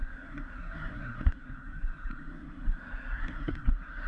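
Wind rushing over a body-mounted GoPro and the low rumble of riding down through soft off-piste snow, with a few sharp knocks, about one and a half seconds in and again near the end.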